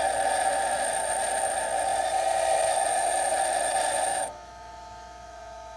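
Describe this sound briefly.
Bench grinder running steadily while a twist drill bit's tip is ground against the wheel in three passes.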